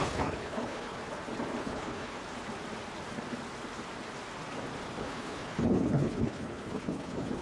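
Steady rain falling, with a short low rumble of thunder about five and a half seconds in.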